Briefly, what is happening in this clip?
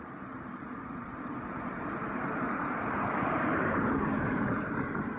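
A car driving past.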